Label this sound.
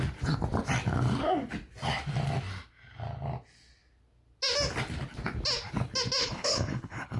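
squeaky toy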